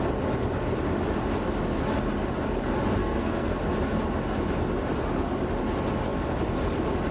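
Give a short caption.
Steady low rumble and hum of the icebreaker Aurora's engines and ship machinery as she gets under way, with a faint steady whine above it.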